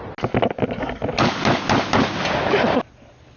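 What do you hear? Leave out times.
A series of close to twenty sharp bangs at irregular spacing, some single and some in quick clusters, each ringing out briefly. Two short gaps of near silence interrupt them.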